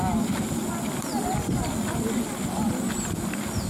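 Footsteps of a group of people walking along a dirt track, an irregular patter of many feet, with voices talking among them. A thin steady high tone sits underneath.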